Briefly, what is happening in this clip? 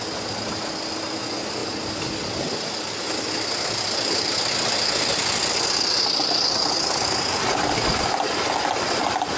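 Gauge 1 model train rolling past on the track. It grows louder as it comes near.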